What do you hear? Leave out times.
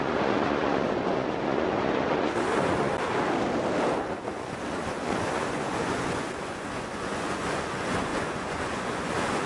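Wind rushing over a camera microphone mounted on a moving velomobile, mixed with the rolling noise of its tyres on asphalt. It is a steady roar that swells and eases.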